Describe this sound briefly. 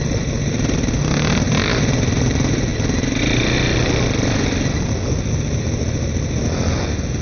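ATV engine running loudly during a trail ride, with about three sharp knocks from the ride over rough ground.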